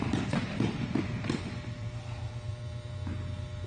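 Tennis ball struck by rackets and bouncing on an indoor hard court: a quick run of sharp knocks in the first second and a half, then only a steady low hum of the hall.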